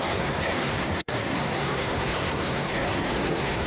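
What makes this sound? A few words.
hiss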